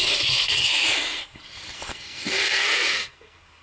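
A rapid drum roll of hands on a wooden tabletop, a dense run of fast scratchy taps lasting about a second and a half. A brief rustle follows near the end.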